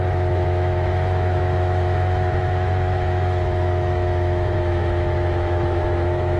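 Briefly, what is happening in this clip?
Tohatsu 25 hp outboard motor running steadily with the boat under way.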